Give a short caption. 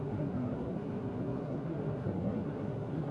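Steady engine and road noise inside a moving tour coach, a low even drone with a faint hum.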